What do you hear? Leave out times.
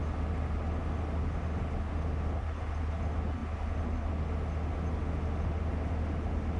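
Cabin noise of a car driving at steady highway speed: a continuous low engine and road drone with a faint steady hum above it.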